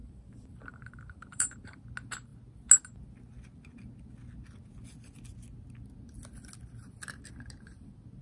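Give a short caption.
Handling of a glass reed-diffuser bottle and its plastic cap: scattered small clicks and clinks.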